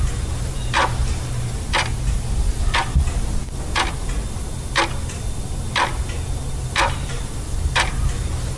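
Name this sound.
clock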